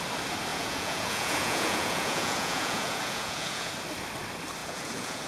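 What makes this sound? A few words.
ocean waves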